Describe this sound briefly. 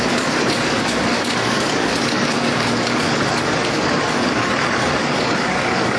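Steady loud din of factory machinery: rows of yarn-winding machines running with a fast, even clatter.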